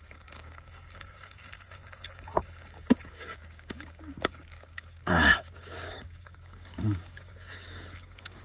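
Dung beetle shells clicking as fingers sort through them in a wooden mortar: a handful of sharp, separate clicks. About five seconds in comes the loudest sound, short and swooping steeply down in pitch, with a smaller one near seven seconds.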